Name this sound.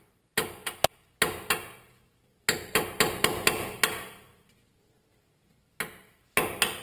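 hand tool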